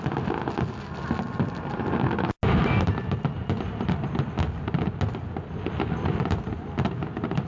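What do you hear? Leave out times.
Large aerial fireworks display: a dense, continuous run of sharp bangs from bursting shells in quick succession.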